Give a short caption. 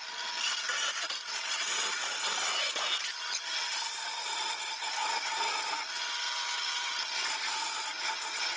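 A vertical bandsaw cutting a circle out of thin aluminium sheet, a dense scraping rasp.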